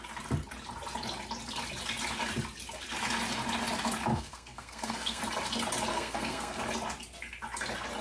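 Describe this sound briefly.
Blended pineapple and cucumber juice trickling and splashing into a plastic container as the pulp is squeezed through a cheesecloth, with a few light knocks.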